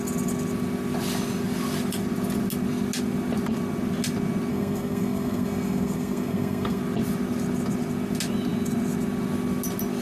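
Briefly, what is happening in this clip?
A fine watercolour brush working on an old postcard: faint scratchy strokes and scattered light ticks of the brush against the card, over a steady low hum.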